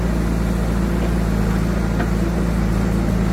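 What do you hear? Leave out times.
Heavy diesel engine of farm and construction machinery running steadily at a low, even speed. Its tone shifts abruptly a few times.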